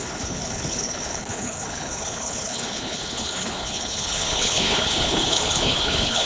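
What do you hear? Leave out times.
Evening bush ambience of crickets and other insects chirping steadily.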